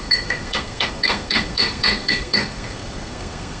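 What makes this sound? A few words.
hammer on chisel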